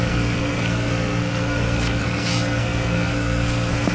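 Steady low hum with the faint hiss of room tone, and two faint ticks near the end.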